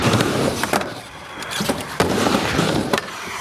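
Skateboard rolling on a concrete ramp, with four sharp clacks of the board and trucks striking the concrete.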